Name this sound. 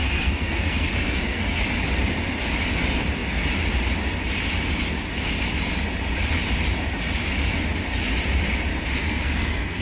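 freight train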